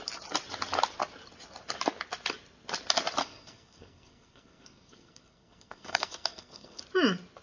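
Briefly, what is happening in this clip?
Close-up crunching and chewing of a crisp ube-filled cracker.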